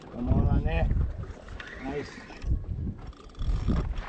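A man calls out once, a bending drawn-out cry about half a second in, then a shorter call about two seconds later, over a low, uneven rumble of wind on the microphone.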